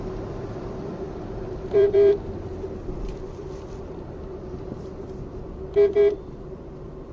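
Car horn giving two quick double toots about four seconds apart, heard from inside the cabin over the steady drone of the Maruti Suzuki Swift's engine and road noise.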